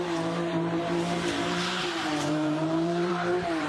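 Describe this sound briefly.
Car engine held at high revs while its tyres spin and squeal in a burnout.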